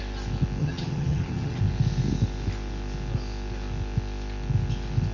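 Steady low electrical mains hum, with a few soft low thumps and bumps scattered through it.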